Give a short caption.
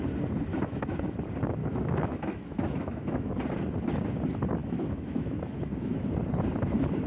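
Pakistan Railways passenger train running at speed, heard from an open doorway of a coach: a steady rumble of wheels on the track, mixed with wind rushing over the microphone.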